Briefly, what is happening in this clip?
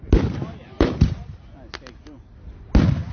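Homemade firework cake with 3/4-inch inserts firing shot after shot.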